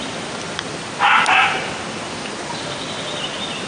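A single short, harsh, bark-like animal call, about half a second long, a little over a second in, with a faint click just before it.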